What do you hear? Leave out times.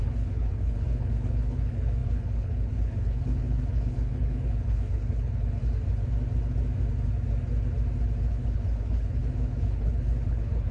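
A car running at a steady speed: a constant low engine and road drone with no change in pitch or level.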